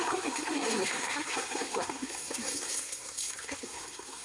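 Muddy shallow water sloshing and splashing irregularly as people wade and grope through it with their hands for fish, with sharper splashes about half a second to a second in and at about two seconds.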